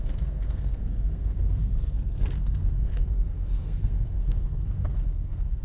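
Car driving on a rough dirt road, heard from inside the cabin: a steady low rumble of engine and tyres, with a few light clicks and rattles.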